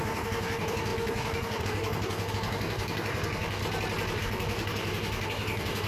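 The engine of the boat carrying the camera runs steadily at an even speed, with a rapid regular thudding pulse.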